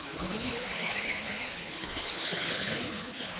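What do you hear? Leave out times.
Several radio-controlled racing cars running on a track, their motors whining in pitches that rise and fall as they speed up and slow down, over the rushing sound of their tyres.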